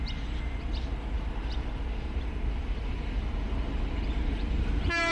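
XPT passenger train approaching with a low rumble while birds chirp faintly, then its horn sounds one loud, short blast near the end.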